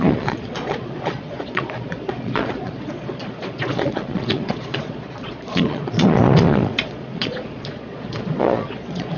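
Close-miked eating: crisp sharp bites and chewing of a raw green chilli, with a hand mixing curry-soaked rice. One louder stretch, under a second long, comes about six seconds in.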